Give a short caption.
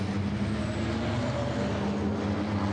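Racing trucks' big diesel engines running hard through a corner: a deep, steady drone whose note shifts a couple of times as the trucks come through.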